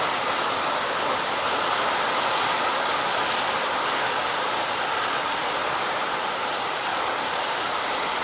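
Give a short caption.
Steady rain falling onto a flooded pond and the wet ground around it, an even hiss.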